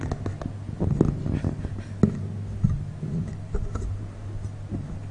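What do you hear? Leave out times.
Low, steady electrical hum from a lecture-hall PA system, with scattered knocks and rubbing from the microphone being handled at the lectern as the fault is dealt with.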